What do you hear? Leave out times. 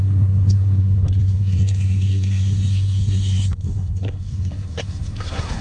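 Water sprayed on and off from a hose nozzle onto a car's bodywork, over a steady low motor drone.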